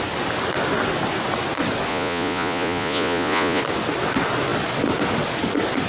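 Uncooked dry pasta being chewed, crunching in a scatter of short, sharp, irregular cracks, about ten in all, several close together a little past halfway.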